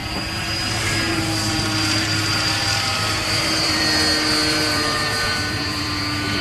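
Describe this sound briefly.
A gyrocopter flying overhead, its engine and propeller giving a steady, pitched hum.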